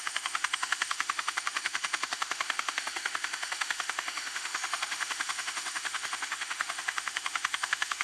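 Battery-powered toy helicopter running with its rotor spinning, making a fast, even chopping rattle of about ten beats a second.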